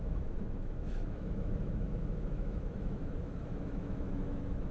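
Heavy tractor-trailer truck cruising on the road, heard inside the cab: a steady diesel engine drone mixed with tyre and road noise.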